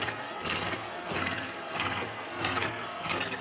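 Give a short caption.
Slotting head on a milling machine running, its ram driving the cutter up and down in a steady repeating stroke as it cuts slots in the bore of a steel gear blank.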